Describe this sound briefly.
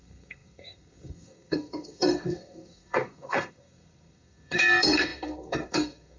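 Pebbles set down one after another into the bottom of a tall, empty glass cylinder vase: a series of knocks and clinks of stone on glass.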